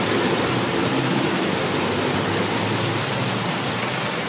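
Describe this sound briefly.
Heavy rain pouring steadily in a downpour.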